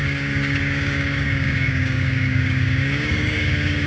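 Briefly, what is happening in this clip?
Snowmobile engine running at a steady cruise. Its pitch dips and climbs again a few times as the throttle eases and opens.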